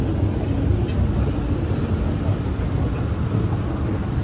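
Steady low rumble of a running escalator and the underground station's machinery drone while riding up to the concourse.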